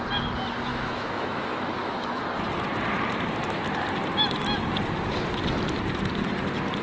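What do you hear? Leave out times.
Farmyard ambience: a steady outdoor hiss with occasional faint honks and calls from domestic geese and Muscovy ducks.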